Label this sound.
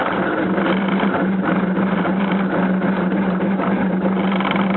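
diesel engine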